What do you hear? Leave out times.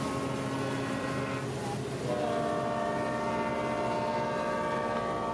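Tugboat horns blowing.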